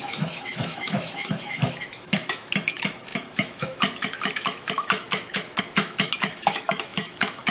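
Wire whisk beating raw eggs in a ceramic mixing bowl: rhythmic sloshing strokes, turning about two seconds in into fast, even clicking as the wires strike the bowl, about five strokes a second.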